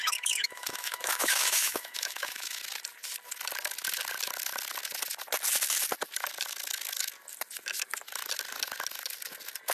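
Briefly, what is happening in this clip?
Dry concrete mix being poured from its bag into a fence-post hole: irregular rustling and pouring noise with scattered short clicks.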